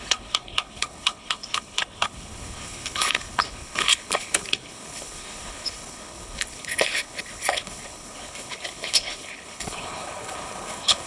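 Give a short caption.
Thin sandstone flagstone pieces clinking and scraping as they are handled.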